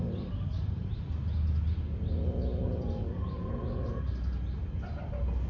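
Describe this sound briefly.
Animal calls.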